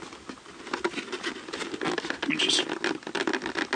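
Cardboard model-kit box being handled: faint scraping and rustling of cardboard with small scratchy ticks, a little busier in the second half.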